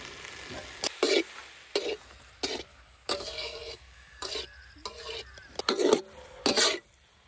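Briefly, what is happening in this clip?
Chopped boiled eggs frying in a sizzling tomato-onion masala in a kadai, with a steady hiss.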